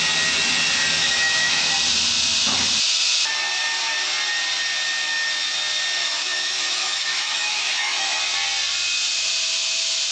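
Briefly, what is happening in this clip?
Log sawmills cutting through timber.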